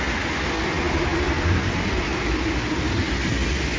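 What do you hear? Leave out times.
Cologne Stadtbahn light-rail trains running through a surface stop: a steady rumble of steel wheels on rails and electric drive noise.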